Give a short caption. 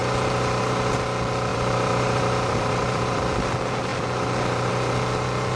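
Honda CBR600F2's inline-four engine running under way.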